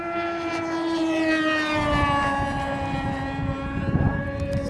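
Radio-controlled model airplane flying a fast pass: its motor gives a steady high whine that grows louder and then drops in pitch as the plane goes by, about two seconds in, and holds at the lower note afterwards.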